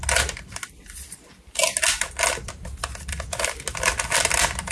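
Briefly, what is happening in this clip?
Plastic Rubik's cube being turned by hand: a rapid clatter of layer turns in runs, broken by short pauses.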